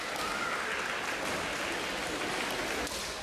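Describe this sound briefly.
Kendo bout in a large, echoing sports hall.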